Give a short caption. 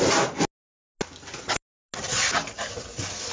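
Grocery packaging being unpacked.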